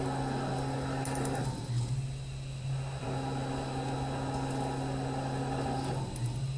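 Denford Turn 270 Pro CNC lathe taking roughing passes on a billet, its spindle turning at 2800 RPM: a steady machine hum with cutting noise over it. The cutting noise eases off twice, for about a second each time.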